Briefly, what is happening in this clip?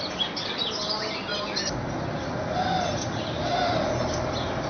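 Small birds chirping and twittering in quick, overlapping calls.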